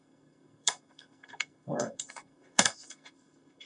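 Computer keyboard keys being tapped, about six short irregular clicks with the loudest near the three-second mark, over a faint steady low hum.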